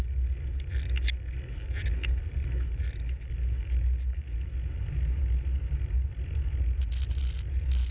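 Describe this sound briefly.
Steady low rumble of wind buffeting a handlebar-mounted camera's microphone on a road bike rolling at speed.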